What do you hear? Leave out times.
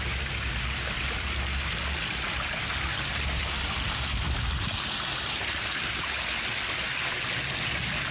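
Small rock waterfall pouring into a garden koi pond.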